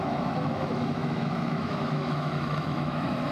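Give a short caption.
A field of stock cars running laps together on an oval track, their engines blending into one steady, loud mass, with pitch rising and falling as individual cars pass.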